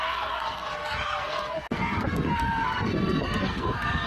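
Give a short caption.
Spectators and sideline players at a youth football game shouting and cheering as a play runs, many voices overlapping.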